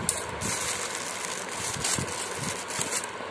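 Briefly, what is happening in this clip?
Clear plastic wrapping crinkling and rustling as it is cut with scissors and pulled off by hand, with many short sharp crackles.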